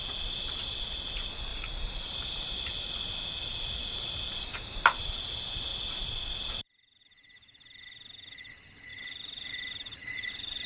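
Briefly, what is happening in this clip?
Steady chorus of night insects, crickets trilling at several pitches, with a few light clicks of a metal spoon against a plastic food container.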